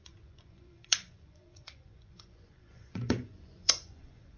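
Sharp plastic clicks and a duller knock from a LEGO Powered Up motor cable plug being pushed into its battery box and the box being handled and set down on a LEGO baseplate: a loud click about a second in, a knock a little past three seconds, and another sharp click just before four seconds.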